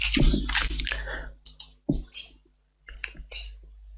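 Computer keyboard typing: a quick run of key clicks over the first two seconds, then a few more separate clicks a little past three seconds in.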